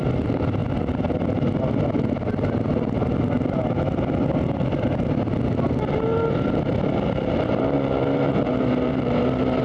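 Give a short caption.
Supermoto motorcycle engines, heard from a camera on the bike itself.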